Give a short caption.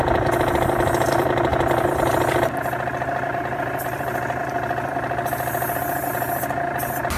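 Steady city-street traffic hum.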